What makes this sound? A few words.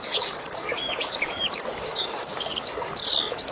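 river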